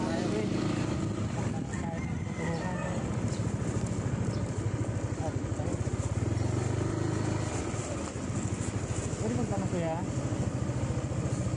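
Motorcycle engine running steadily while riding, with a person's voice heard briefly near the end.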